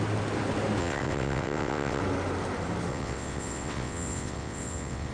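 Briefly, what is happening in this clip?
Egg mixture sizzling on a flat-top griddle in square metal toast molds.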